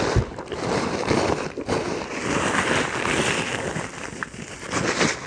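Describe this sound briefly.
Close-miked biting and chewing of a fried chalupa shell: crunching and crackling bites, with mouth sounds between them.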